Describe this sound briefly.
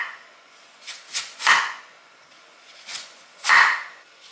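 Kitchen knife chopping food on a cutting board: slow, uneven single cuts.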